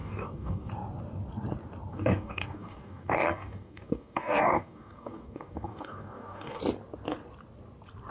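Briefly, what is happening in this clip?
Close-miked eating: a person chewing a seafood papaya salad with crunches and irregular wet mouth clicks and smacks.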